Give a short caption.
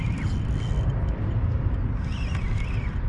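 Wind rumbling on the microphone.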